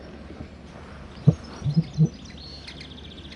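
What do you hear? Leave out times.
Birds chirping with short high calls and a quick trill.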